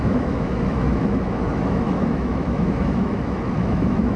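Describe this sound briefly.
Running noise of an E233 series electric train at speed, heard from inside the passenger car: a steady rumble of wheels and running gear on the rails.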